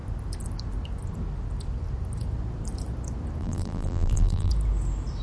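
Outdoor city ambience: a steady low rumble that grows louder about three and a half seconds in, with scattered short high chirps and ticks and a falling whistle about four and a half seconds in.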